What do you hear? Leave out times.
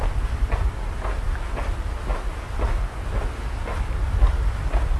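Steady footsteps on a paved street.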